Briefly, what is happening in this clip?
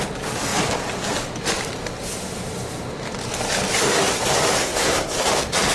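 Crinkle-cut kraft paper shred rustling and crackling in irregular handfuls as it is tucked around bars of soap in a cardboard shipping box.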